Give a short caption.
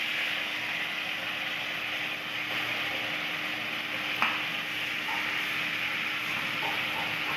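Pork pieces sizzling in a stainless steel kadai, a steady frying hiss, with a metal spoon clinking and scraping against the pan a few times as the meat is stirred.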